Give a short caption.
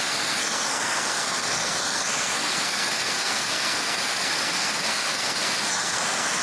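Water pouring over a dam spillway in a steady, even rush, the creek running high after recent rains.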